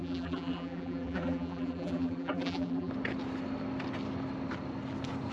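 Tilt hood of a Volvo semi-truck being unlatched and swung forward open: a handful of separate clicks and knocks over a steady low hum.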